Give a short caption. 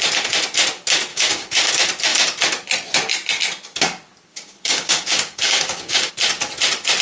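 1980 Brother Accord 10 manual portable typewriter being typed on at a fast, steady pace.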